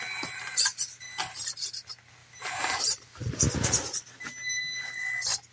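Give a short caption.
Traxxas TRX-4M Ford F-150 RC crawler driven in short bursts of throttle: its small electric motor and gears whine on and off.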